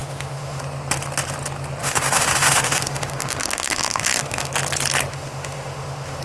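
A plastic Maggi masala sachet crinkling and being torn open, in crackly bursts from about a second in to about five seconds in.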